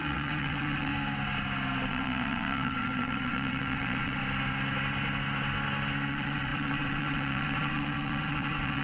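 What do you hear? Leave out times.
Suzuki GSX-R600 K4's inline-four engine running on board at speed.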